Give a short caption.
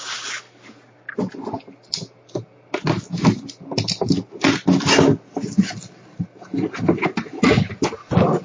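Cardboard box and plastic packaging being handled and pulled open.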